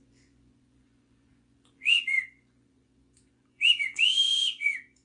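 A person whistling short clear notes: two quick notes about one and a half seconds in, then a run of about four notes near the end, one held higher and longer.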